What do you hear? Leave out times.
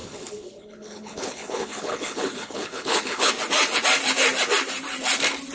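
Hand sawing through PVC pipe with a hacksaw blade.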